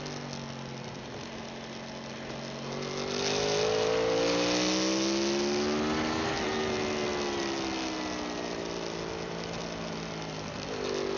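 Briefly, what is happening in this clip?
Onboard sound of a sportbike's inline-four engine at track speed, revs climbing and falling repeatedly through gear changes and corners.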